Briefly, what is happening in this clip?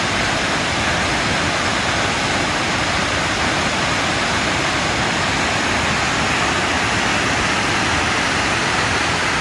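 Large fan-shaped waterfall pouring over a cliff face: a steady, unbroken rush of falling water.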